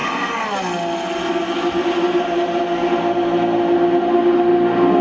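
Race car engine running with a steady drone. Its pitch drops sharply about half a second in, then holds level as the sound grows louder.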